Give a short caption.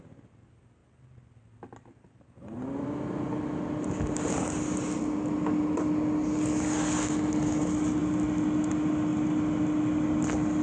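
Small electric fan motor of a homemade air conditioner spinning up briefly and stopping.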